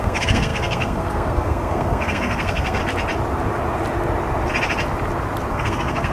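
Four short, rapid rattling calls from an animal, each about half a second to a second long, over a steady low rumble of wind.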